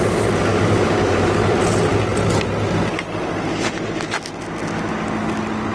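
Kubota KX71-3 mini excavator's diesel engine idling steadily, with a few sharp crunches of footsteps on gravel in the second half.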